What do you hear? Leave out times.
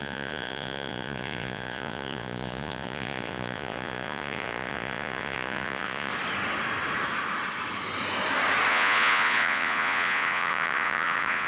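Road noise heard from a moving vehicle: a steady rush of tyres and wind.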